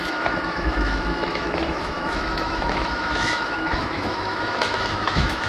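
Tamiya Knight Hauler 1/14 RC semi truck running, heard from on board its trailer: a steady whine from its electric motor and gearbox, with the rolling rattle of the wheels and trailer and a few light clicks.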